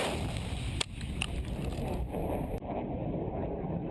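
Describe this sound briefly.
Air-dropped bomb exploding on a target range: a rushing noise swells.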